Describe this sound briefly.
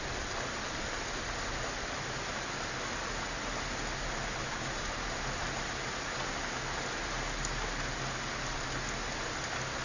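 Steady rain falling on a flat roof, with a few sharper drop ticks now and then.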